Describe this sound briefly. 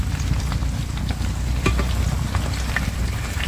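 Food sizzling as it fries in a pan, with scattered sharp clicks and scrapes of stirring.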